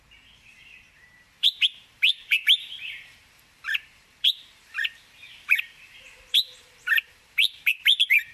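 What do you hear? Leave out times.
Caged red-whiskered bulbul singing.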